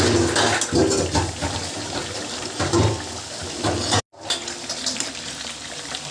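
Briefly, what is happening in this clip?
Metal ladle stirring chicken curry in a metal kadhai, scraping and clinking against the pan in repeated bursts while the gravy sizzles.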